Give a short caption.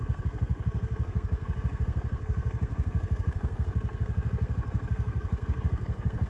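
A vehicle engine idling steadily.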